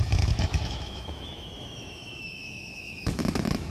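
Aerial fireworks shells bursting: a rapid cluster of sharp bangs, then a high whistle falling slightly in pitch for about two seconds, then another quick run of bangs.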